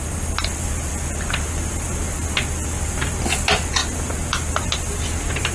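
Scattered small, sharp clicks and taps, about eight in all, as alligator-clip test leads are handled and unclipped from a perforated LED wiring board, over a faint low hum.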